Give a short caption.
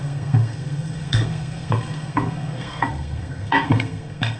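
Wooden rolling pin rolling out a thin round of nimki dough on a wooden board: a low rumble of the pin rolling, broken by irregular wooden knocks and clacks, about a dozen in all.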